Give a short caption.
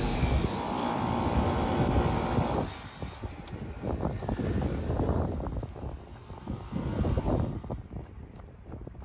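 Outdoor air-conditioner condenser units running, including a brand-new Concord unit: a steady low hum with fan noise, its strength changing several times as the microphone moves from unit to unit.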